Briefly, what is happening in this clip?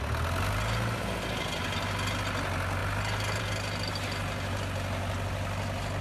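Fordson Power Major tractor's four-cylinder engine running steadily as it pulls a mounted plough through the soil.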